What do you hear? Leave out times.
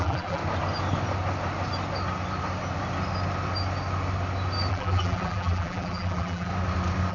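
Komatsu D65P crawler bulldozer's diesel engine running steadily under load as the dozer works soil.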